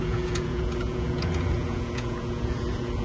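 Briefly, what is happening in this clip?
Steady low machinery hum with scattered light clicks as the meter's test leads are handled.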